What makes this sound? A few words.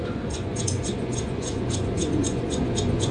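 scissors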